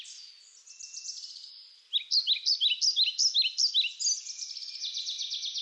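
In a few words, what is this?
bird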